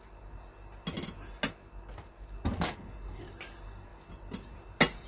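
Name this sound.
kitchen utensils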